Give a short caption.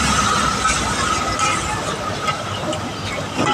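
Hot oil sizzling as curry puffs deep-fry in a large wok, stirred with a perforated metal skimmer.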